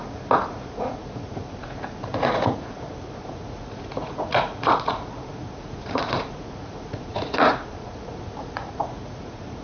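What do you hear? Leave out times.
Kitchen knife cutting celery stalks into large pieces on a wooden cutting board: about a dozen sharp, irregular knocks of the blade through the stalk onto the board.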